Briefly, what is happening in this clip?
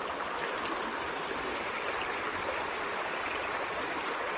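Trout stream water running steadily, an even rushing.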